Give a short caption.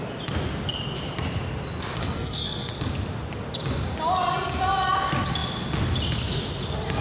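Basketball bouncing on a hardwood court in a large indoor hall, with players' voices calling out. Short high squeaks come throughout, from shoes on the floor.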